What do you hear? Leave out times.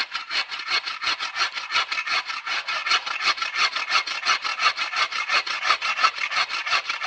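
Hand bucksaw (Agawa Canyon Boreal21 folding saw) cutting through a downed log with fast, even rasping strokes.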